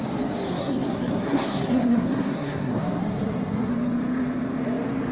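NASCAR Cup stock cars' pushrod V8 engines running on pit road, a loud steady drone whose pitch rises and dips about two seconds in, then holds level.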